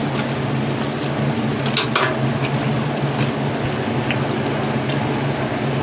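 Battered twigim deep-frying in a large pan of hot oil: a steady sizzle over a low hum, with a couple of sharp clicks about two seconds in.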